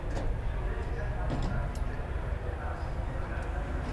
Towcester, UK - british motorcycle grand prix 2022 ... moto grand prix ...
british motorcycle grand prix 2022 ... moto grand prix free practice one ... dpa 4060s clipped to bag to zoom h5 ... wellington straight adjacent to practice start ...